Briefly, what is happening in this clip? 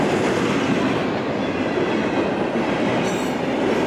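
Double-stack intermodal freight cars rolling past at track speed: a loud, steady noise of steel wheels on rail.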